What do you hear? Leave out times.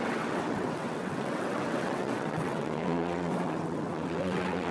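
Small waves washing on a sandy shore, a steady rush that swells and eases, with wind buffeting the microphone.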